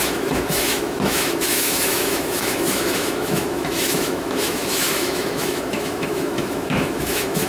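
Hands pressing and patting soft biscuit dough into a ball on a work surface: faint soft rubbing and pats, with a few small clicks and one sharper tap about seven seconds in.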